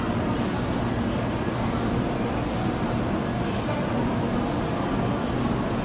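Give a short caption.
Shinkansen high-speed train running: a steady, even rush of noise with a low hum underneath.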